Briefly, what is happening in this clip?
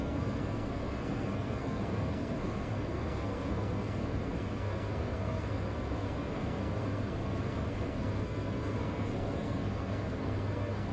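Steady cabin noise inside a HondaJet's cockpit in flight: the rush of air over the airframe and the hum of its GE Honda HF120 turbofans, with a steady low drone and no change in pitch.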